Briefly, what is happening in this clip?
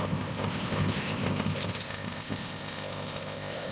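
Small single-cylinder four-stroke engine (Matsumoto MGX 100, 3.5 hp) of a 1.5-inch portable water pump running, with a few clicks as its controls are worked.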